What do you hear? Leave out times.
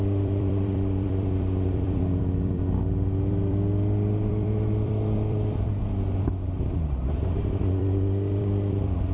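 Sport motorcycle engine pulling away from low speed.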